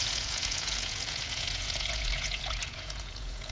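Very hot butter caramel sizzling and crackling in a saucepan off the heat, with cream being poured into it near the end.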